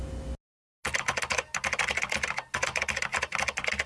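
Computer keyboard typing: a fast, dense run of key clicks that starts about a second in and breaks off briefly in the middle before carrying on.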